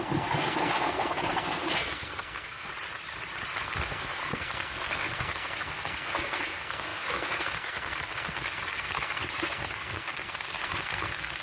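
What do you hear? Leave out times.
Rushing wind and wheel-on-rail noise of an express passenger train at speed, about 130 km/h, heard from an open coach door or window, with a continual patter of small clicks and rattles.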